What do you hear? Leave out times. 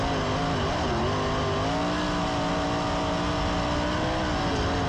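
A 360 sprint car's V8 engine at racing speed, heard from on board.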